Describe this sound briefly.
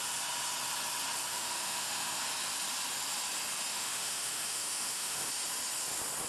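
High-power CNC plasma torch cutting 25 mm carbon steel plate.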